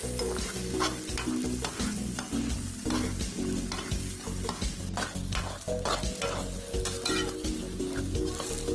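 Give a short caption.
Metal spatula stirring and scraping a thick mixture of ghee and flour against the sides and bottom of an aluminium pot, with the ghee frying in it over the heat. The strokes come quickly and irregularly, with an occasional sharper knock of the spatula on the pot.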